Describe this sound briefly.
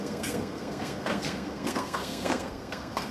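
Busy restaurant kitchen: a steady background hum with scattered clinks and knocks of ceramic bowls and utensils.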